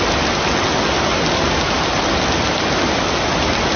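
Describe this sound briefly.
Steady rain falling on clay roof tiles and a swimming pool: an even hiss.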